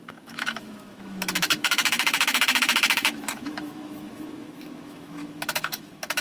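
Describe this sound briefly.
AEG cordless drill running into pallet timber in two long spells.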